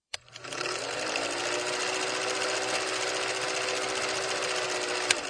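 Old film projector running, a fast, even mechanical clatter with a faint steady hum. It starts with a click, has another sharp click about four and a half seconds in, and cuts off suddenly just before the end.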